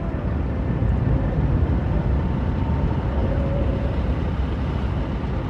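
Steady low rumble of parked diesel semi trucks idling, running evenly with a faint thin tone above it.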